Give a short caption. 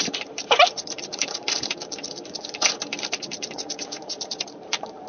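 Ratchet wrench with a 10 mm socket clicking in quick runs of ticks as a bolt on the clutch pedal bracket is turned out.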